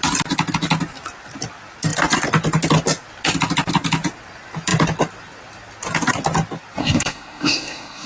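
Typing on a computer keyboard: several short runs of quick keystrokes with brief pauses between them.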